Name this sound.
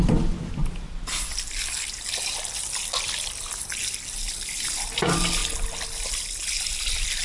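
running water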